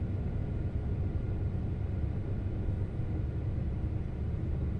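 Steady low rumble of a truck's diesel engine and tyres on the road, heard from inside the cab while driving along at an even speed.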